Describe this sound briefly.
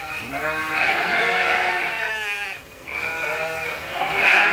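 A flock of sheep bleating at feeding time, many overlapping calls almost without a break.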